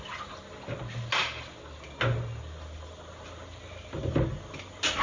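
Kitchenware being handled at a kitchen sink: plastic bottles and a cup knocked and set down, four sharp clatters, the loudest about one and a half seconds in.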